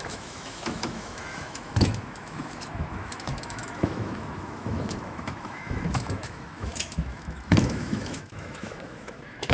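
BMX bikes riding a skatepark's ramps: tyres rolling and the freewheel hubs ticking, with two sharp landing impacts, about two seconds in and near eight seconds. A steady hiss starts near the end.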